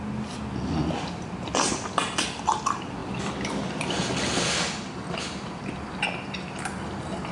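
Close-miked wet chewing and mouth smacks of soft, slow-cooked oxtail meat: a run of short, irregular smacks and clicks.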